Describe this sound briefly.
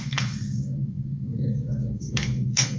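Dry slate pencils crunching and snapping.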